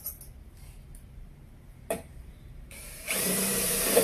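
A SfunPro 16V cordless drill/driver with a single sharp click about two seconds in, then its motor starting about three seconds in and running steadily at speed while driving a screw.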